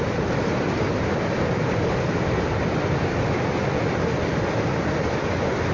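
Small river waterfall pouring over rocks into a plunge pool: a steady, even rush of falling water.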